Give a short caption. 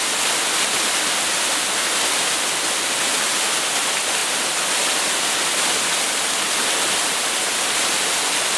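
Small waterfall pouring over a rock ledge and splashing onto the rocks below: a steady, unbroken rushing hiss.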